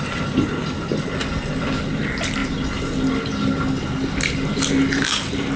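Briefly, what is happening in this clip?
Close-up eating sounds of a person eating rice, fish and chicken curry by hand.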